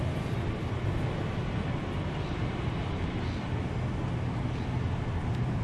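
Steady low mechanical rumble with a constant low hum, and a few faint high chirps now and then.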